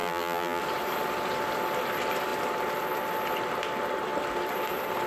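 Chicken, vegetables and canned tomatoes cooking in a square nonstick pan on an induction cooktop, with a steady sizzling hiss and a steady high hum from the cooktop. A few light clicks of a utensil against the pan come about three and a half and four and a half seconds in.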